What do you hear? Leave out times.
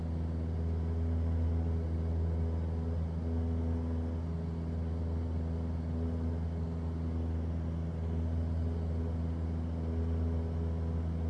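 Cessna 172's four-cylinder piston engine and propeller droning steadily in cruise, heard from inside the cabin as a loud, even low hum.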